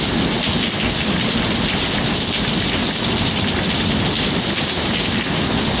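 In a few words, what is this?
hiss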